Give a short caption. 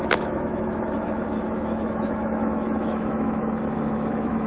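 A motor engine running at a steady idle-like speed, growing gradually louder.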